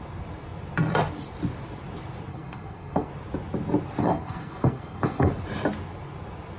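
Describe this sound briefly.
Wooden rails and black boards of a hina doll display stand being handled and fitted together: irregular light knocks and clicks of wood against wood and the tabletop.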